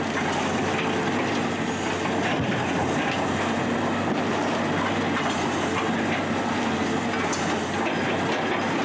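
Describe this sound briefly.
Tracked excavator's diesel engine running steadily under hydraulic load, with broken wood and demolition rubble clattering and crunching as the bucket grabs and dumps it.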